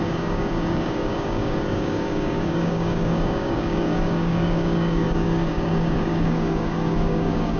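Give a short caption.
Twin Yamaha XTO 425 hp V8 four-stroke outboards accelerating hard from low speed.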